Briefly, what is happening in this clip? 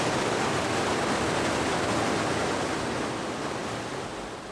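Ocean surf washing onto a rocky shore.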